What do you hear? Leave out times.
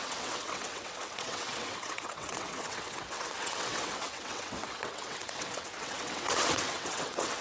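Clear plastic wrapping crinkling and crackling as it is handled and pulled at to open a bag.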